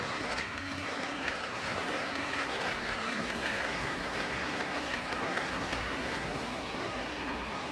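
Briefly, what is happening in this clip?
Lionel O gauge model passenger train rolling past close by, its wheels clattering over the track.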